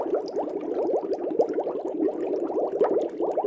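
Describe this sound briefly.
Steady, unbroken bubbling water, like an aquarium's bubbler, with a fine crackling texture.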